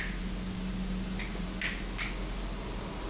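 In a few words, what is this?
hand clicks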